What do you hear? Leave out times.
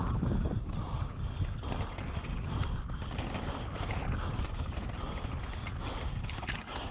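Mountain bike descending a dirt singletrack: a steady rough rumble of the tyres rolling over the dirt, mixed with wind on the microphone, broken by sharp clicks and rattles from the bike now and then.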